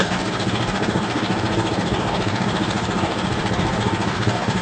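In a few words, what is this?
sawmill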